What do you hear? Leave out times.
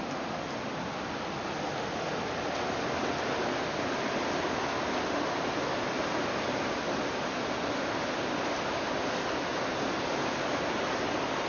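Floodwater running fast across a street: a steady rush of moving water.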